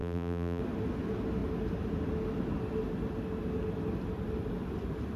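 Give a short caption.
Montreal Metro AZUR rubber-tyred train running through the tunnel and slowing into a station. A steady rumble of wheels and running gear.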